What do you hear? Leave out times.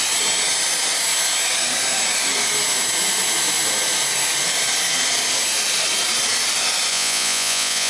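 Handheld hair dryer blowing steadily over a watercolour painting to dry the wet paint: an even rushing of air with a thin high whine over it.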